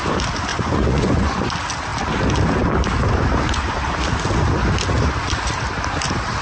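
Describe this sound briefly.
Wind buffeting the microphone in uneven gusts, with scattered light clicks throughout.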